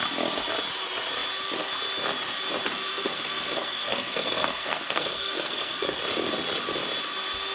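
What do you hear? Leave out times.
Electric hand mixer running steadily at one speed, its motor whining while the metal beaters knock irregularly against a plastic bowl as they break up cream cheese that is still cold from the fridge and crumbling rather than creaming.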